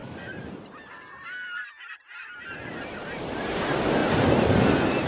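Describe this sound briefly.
Ocean waves washing on a shore, with birds calling over them in short, curving cries.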